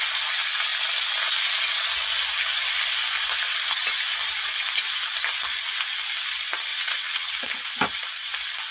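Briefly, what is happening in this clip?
Thin-sliced pork belly sizzling in a cast iron pan, the sizzle slowly dying down.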